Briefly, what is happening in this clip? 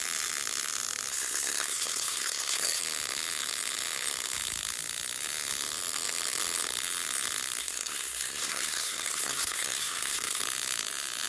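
MIG welding arc crackling and sizzling steadily as a vertical-uphill fillet weld is run.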